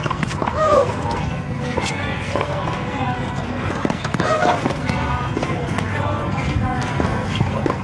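Tennis balls bouncing on a hard court and being struck by a racket: irregular sharp knocks, with voices faintly in the background.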